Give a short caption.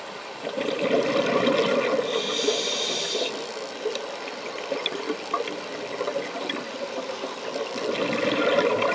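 Scuba diver breathing through a regulator underwater: a bubbling exhalation surge.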